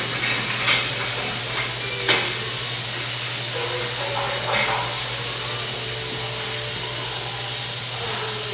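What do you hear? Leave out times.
Steady hiss with a low hum, broken by a few short clicks of metal surgical instruments as a gingival graft is sutured.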